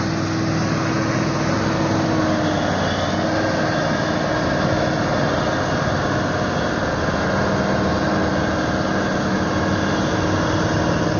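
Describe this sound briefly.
Loaded Mercedes-Benz 3836 log truck's diesel engine pulling towards and past, growing louder as it comes closer.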